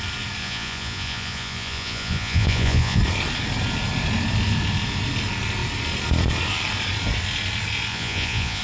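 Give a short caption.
Cordless dog clippers running steadily as they are drawn through a wiry Airedale terrier coat.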